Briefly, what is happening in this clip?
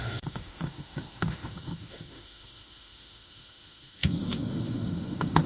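Backpacking gas stove being lit with a long lighter.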